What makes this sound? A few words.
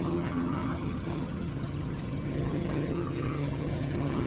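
dirt bike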